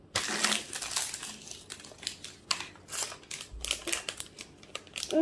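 Foil blind-bag packet of an L.O.L. Surprise toy being crinkled and torn open by hand, a rapid run of crackles and rustles. Near the end a child's short held hum.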